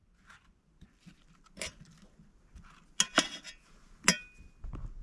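A metal fork clinking against a metal bowl as it prods cooked banana pieces: a few sharp clinks, the last leaving a brief ring. A short low rumble follows near the end.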